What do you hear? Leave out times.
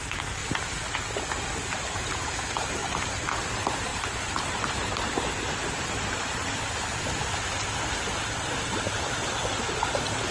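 Steady rush of running water pouring into a penguin pool.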